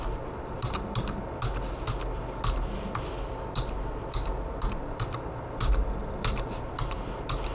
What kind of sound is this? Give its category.
Sound effects > Objects / House appliances